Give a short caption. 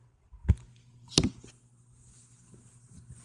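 Handling noise from a camera being picked up and moved: a series of sharp knocks and bumps.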